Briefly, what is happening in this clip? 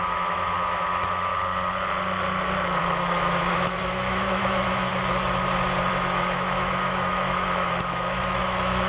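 Multirotor drone's propellers and motors whining steadily in flight.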